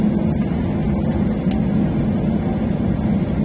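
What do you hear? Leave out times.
Steady airliner cabin noise from the engines during taxiing.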